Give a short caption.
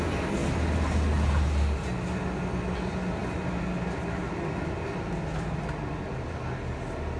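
City bus running, heard from inside the passenger cabin: a steady low engine and road rumble.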